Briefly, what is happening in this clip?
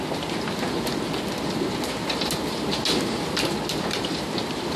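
Hail mixed with rain pelting down: a steady rushing hiss with scattered sharp clicks of hailstones striking hard surfaces.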